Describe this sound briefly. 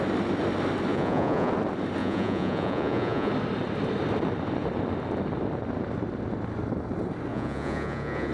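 ATV engine running under way.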